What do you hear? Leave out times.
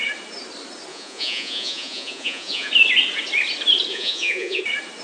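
Birdsong: several birds chirping and trilling in quick, varied phrases.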